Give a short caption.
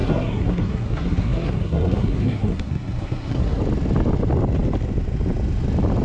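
Fishing boat's engine running steadily, a low rumble with a faint hum, with a few knocks on the deck.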